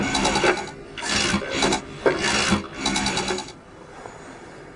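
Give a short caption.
Rotary dial of an old desk telephone being turned and whirring back with rapid clicks, one short rasping burst per digit, about six digits in a row.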